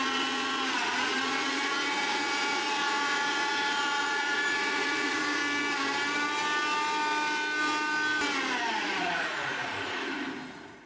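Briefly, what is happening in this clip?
Prestige Iris 750-watt mixer grinder's motor running at high speed, grinding whole coriander seeds to powder in the stainless steel dry-grinding jar.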